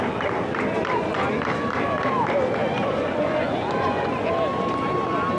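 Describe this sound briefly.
Spectators at a cross-country course calling out and shouting encouragement to passing runners, single raised voices rising and falling at scattered moments.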